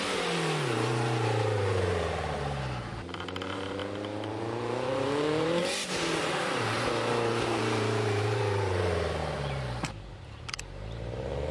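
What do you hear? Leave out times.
A 1992 Toyota MR2 Turbo's stroked turbocharged four-cylinder, heard through a 3-inch dual stainless Berk exhaust, revving up and down over and over.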